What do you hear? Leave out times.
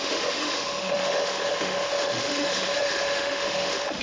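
EcoFlow Blade robotic lawn mower's electric motors running with a steady whine.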